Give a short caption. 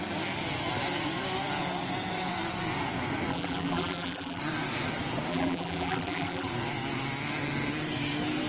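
Several vintage motocross bikes racing, their engines running hard at once, the pitch wavering up and down as riders rev and back off.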